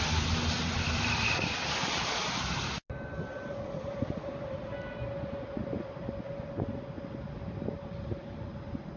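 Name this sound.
street traffic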